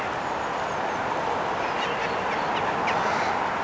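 Outdoor ambience: a steady background hiss with scattered faint bird calls.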